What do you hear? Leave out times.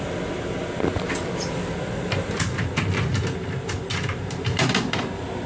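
Steady hum of a moving M7 electric railcar heard inside its restroom.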